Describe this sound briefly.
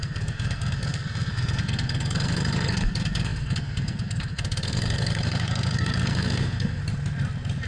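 Motorcycle engine running at idle.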